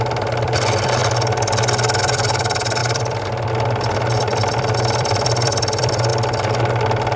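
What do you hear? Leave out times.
Key-cutting machine running with a steady low hum while its rotating cutter cuts the lever steps into the bit of a barrel key. A higher metal-cutting sound comes and goes several times as the key is pressed against the cutter.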